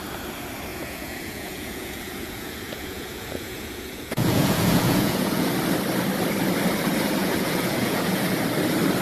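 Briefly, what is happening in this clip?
Rushing water of a mountain stream spilling over small cascades.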